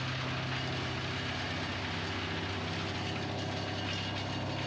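A large engine idling steadily, with a constant low hum.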